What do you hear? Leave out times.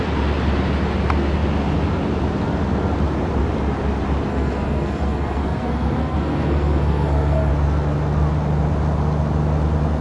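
Steady low hum and rumble of background noise.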